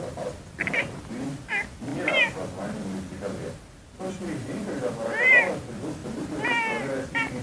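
Domestic cat meowing repeatedly, a series of short high meows, with a longer rising-and-falling meow about five and a half seconds in and two more short ones near the end.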